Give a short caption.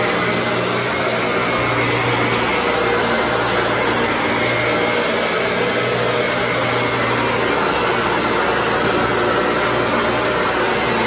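Upright vacuum cleaner running steadily as it is pushed over thick carpet, its motor giving a constant hum under the rush of air.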